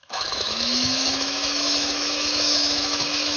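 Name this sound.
hand mixer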